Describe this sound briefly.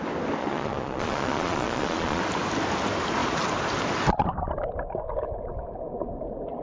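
River water rushing and splashing at the surface.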